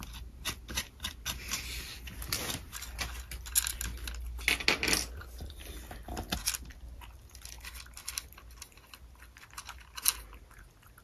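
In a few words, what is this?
cat eating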